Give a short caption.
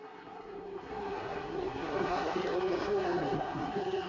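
NJ Transit train of Bombardier ALP-45DP locomotive and bilevel coaches passing close by, with loud rolling wheel-on-rail noise and a steady electric hum.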